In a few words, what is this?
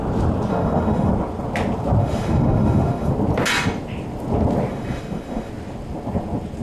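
thunderstorm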